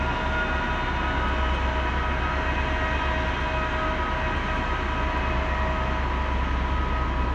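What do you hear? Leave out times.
Airbus A321neo airliner being pushed back by a towing tractor.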